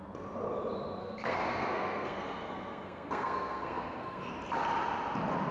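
A shuttlecock struck back and forth with badminton rackets in a rally: four sharp hits about one to two seconds apart, each echoing around the hall.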